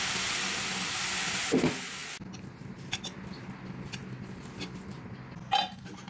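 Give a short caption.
Sweet potato leaves sizzling in a hot stainless steel pot as a fork stirs them.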